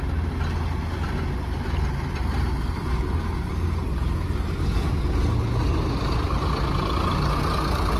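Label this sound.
diesel railcar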